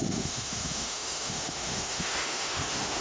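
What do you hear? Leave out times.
Ice pellets (sleet) falling steadily, a continuous high hiss.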